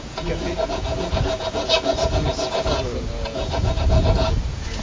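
Angle grinder running with a steady whine as it cuts into wood, stopping about four and a half seconds in.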